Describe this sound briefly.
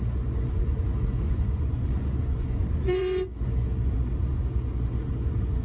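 Steady road and engine noise heard from inside a vehicle driving at highway speed.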